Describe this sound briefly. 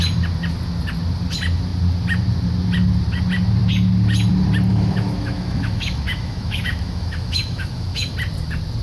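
American robins giving rapid, repeated sharp alarm calls: agitated parents scolding intruders near their fledglings.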